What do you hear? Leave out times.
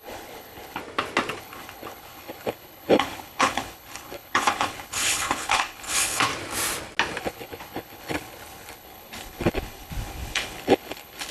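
Parts of a black metal camping-gear frame clacking and rattling as it is unfolded and assembled by hand: irregular sharp clicks and knocks of rods and fittings, in busy clusters with short quieter gaps.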